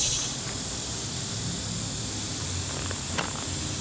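Lob wedge striking a golf ball on a pitch shot: a single sharp click a little over three seconds in, over a faint outdoor background.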